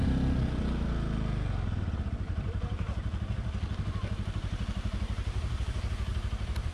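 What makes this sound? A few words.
motorcycle engine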